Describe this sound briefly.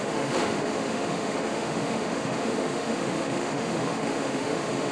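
Steady rushing air noise from a running fan or ventilation unit in a shop.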